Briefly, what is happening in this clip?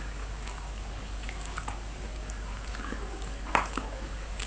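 A person eating fried chicken by hand: scattered small clicks and mouth sounds as meat is picked off the bone, bitten and chewed.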